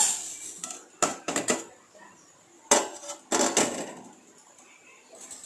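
Granulated sugar poured from a steel bowl into an empty saucepan, a brief hissing rush at the start. Two quick runs of short clattering knocks follow, about a second in and again around three seconds in.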